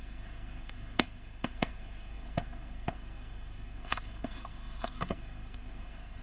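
A few light, irregular clicks and taps, about nine of them, over a faint steady low hum.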